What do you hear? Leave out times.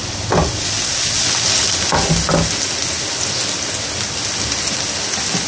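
Chopped onions sizzling in a little oil in a non-stick frying pan, being lightly softened.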